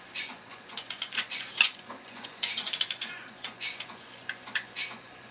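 Hard plastic Duplo bricks and ramp pieces clicking and clattering as a child handles and adjusts a brick-built ball run, with a quick rattling run of clicks about halfway through.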